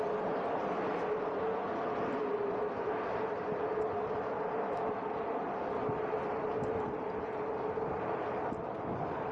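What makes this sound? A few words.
ship machinery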